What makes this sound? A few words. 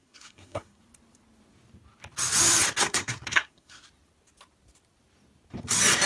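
cordless drill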